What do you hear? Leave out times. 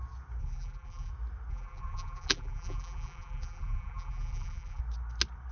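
Side cutters snipping wire ends to length, with scattered sharp clicks from the cuts and from handling the wires, about ten in all. A steady low rumble runs underneath.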